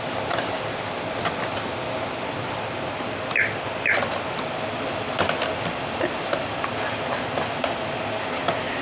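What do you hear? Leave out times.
A baby's hands slapping and tapping the keys and trackpad of a white Apple laptop: irregular clicks and taps.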